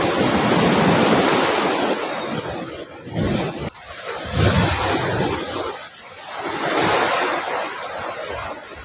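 Ocean surf breaking and washing ashore, in swells that rise and fall, with wind gusting on the microphone; it fades near the end.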